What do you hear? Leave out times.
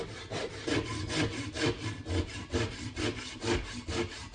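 Handsaw sawing through the last of the wood holding a turned decanter on a locked lathe, parting it off. Quick, even back-and-forth strokes throughout.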